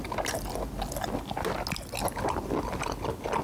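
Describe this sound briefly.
A person chewing and biting cooked black tiger prawn meat, picked up close by a clip-on microphone: a dense, irregular run of wet smacks and small clicks of the mouth.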